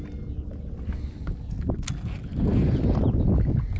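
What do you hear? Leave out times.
Wind buffeting the microphone in uneven gusts.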